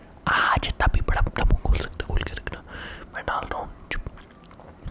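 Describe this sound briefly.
Close-miked ASMR mouth sounds.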